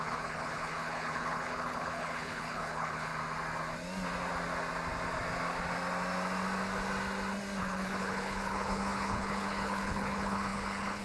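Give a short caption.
Skoda 1.3-litre engine held at high, steady revs during a burnout, the front tyres spinning on the spot and squealing with a rough hiss.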